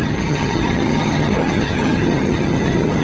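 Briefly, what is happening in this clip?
Suburban passenger train running along the track, heard from inside a carriage's end vestibule: a steady rumble of wheels on rails. A few knocks over rail joints come at irregular intervals.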